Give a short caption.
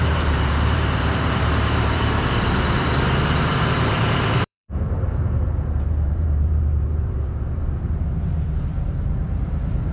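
Steady drone of a fishing vessel's onboard machinery heard inside the hull.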